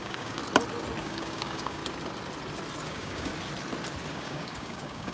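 Steady hiss of creek water running through a ford, with scattered small ticks and one sharp click about half a second in.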